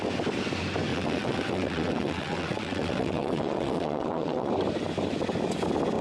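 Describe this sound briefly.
Montaz Mautino basket lift running into a station, heard from inside a basket.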